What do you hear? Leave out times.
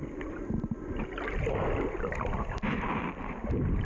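Muffled, irregular sloshing and gurgling of water heard through a camera's waterproof housing held underwater, swelling and dipping with frequent short knocks as the housing moves.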